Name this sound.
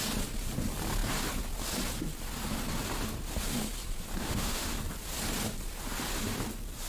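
massage rubbing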